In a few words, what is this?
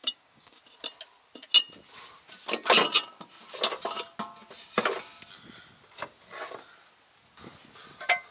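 metal parts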